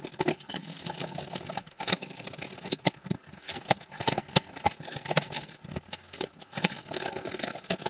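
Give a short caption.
Close-up handling noise of hands working plastic trim parts and wiring connectors at a car's steering column.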